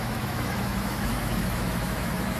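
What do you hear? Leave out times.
Roots RD 180 ride-on power sweeper running, its engine a steady, even hum as it sweeps along the kerb.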